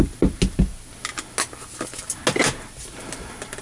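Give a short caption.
Plastic ink pad tapped repeatedly onto a clear stamp to ink it.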